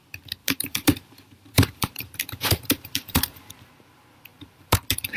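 Typing on a computer keyboard: uneven runs of key clicks, with a pause of just over a second before a last few keystrokes near the end.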